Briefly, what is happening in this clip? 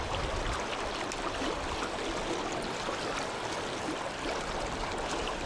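River water flowing steadily along the bank, an even watery hiss.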